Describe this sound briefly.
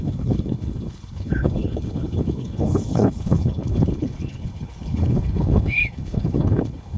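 A large herd of Somali goats on the move over dry dirt: a continuous, uneven rumble of hooves and shuffling bodies. Short chirping bird calls repeat over it.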